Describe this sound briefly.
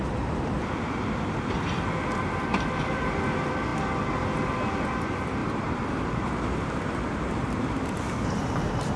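City street traffic: cars and buses passing at an intersection, a steady low rumble of engines and tyres with a few faint clicks.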